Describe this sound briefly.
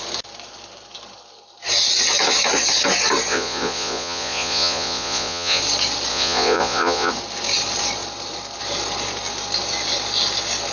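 Sliced yellow onions sizzling in oil in a frying pan as they sweat down, turned with tongs that clack against the pan.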